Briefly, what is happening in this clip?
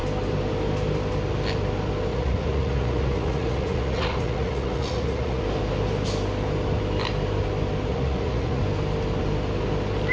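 Monk parakeet mostly quiet over a steady room hum, giving a few faint short chirps.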